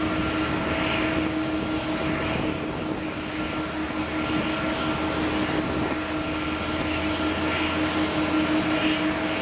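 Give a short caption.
Jet aircraft on an airport apron.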